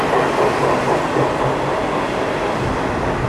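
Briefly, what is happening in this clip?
Taiwan Railways Tze-Chiang express train pulling into the station to stop. Its noise builds as it nears.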